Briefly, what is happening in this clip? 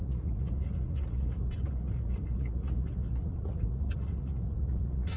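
Steady low hum of a car idling, heard inside the cabin, with scattered soft clicks from biting into and chewing a fried chicken sandwich.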